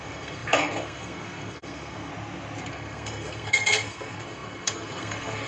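Steel spatula stirring chicken pieces frying in a stainless steel pot, with a faint steady sizzle underneath. Two loud metal clanks ring out, about half a second in and about three and a half seconds in, as the utensils strike the pot.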